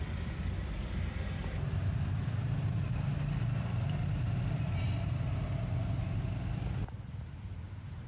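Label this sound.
rumble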